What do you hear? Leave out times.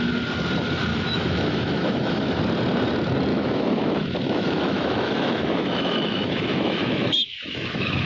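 Road traffic heard from a moving scooter: a steady rush of wind and engine noise.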